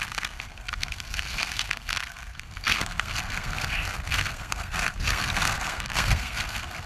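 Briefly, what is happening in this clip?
Typhoon wind buffeting the microphone, with rain and sea spray pelting the camera as waves break over the sea wall.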